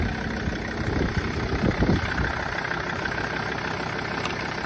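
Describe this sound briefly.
Mercedes OM647 2.7 CDI inline-five diesel idling steadily.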